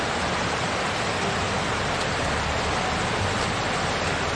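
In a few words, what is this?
rain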